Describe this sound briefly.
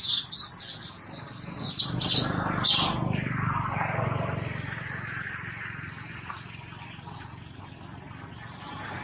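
Birds calling: a few scattered high chirps.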